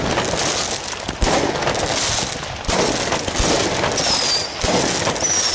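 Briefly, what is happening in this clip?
Fireworks going off in rapid succession.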